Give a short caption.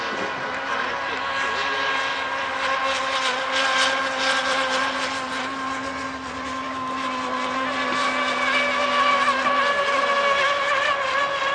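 Radio-controlled racing boat engines running flat out on open water, a steady high-pitched whine that wavers slightly in pitch.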